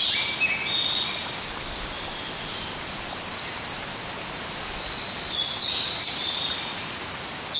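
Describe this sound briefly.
Small forest songbirds singing in repeated phrases of rapid, high trilled notes.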